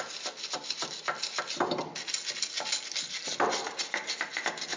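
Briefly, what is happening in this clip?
Aerosol spray can hissing in several long bursts as it coats a wheel bearing hub and the steering-knuckle bore, with shorter bursts later on, broken by scattered knocks of metal parts being handled.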